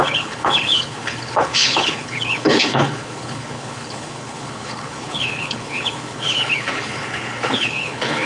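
Small birds chirping faintly, with a few light knocks from household objects being handled; the loudest knocks come about two and a half seconds in.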